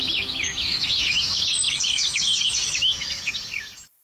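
Many small birds chirping together, a dense chorus of quick high calls that overlap one another. It cuts off abruptly about four seconds in.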